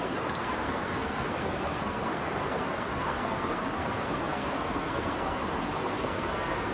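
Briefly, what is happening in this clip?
Water pouring over a low concrete weir: a steady rushing splash that holds an even level throughout.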